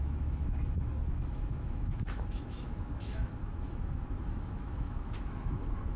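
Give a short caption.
Scattered clicks and clinks of hand tools and metal parts being handled in a car's engine bay during reassembly, over a steady low rumble.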